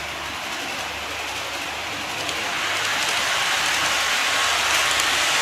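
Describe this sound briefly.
Model train of a 189-series express running on plastic track.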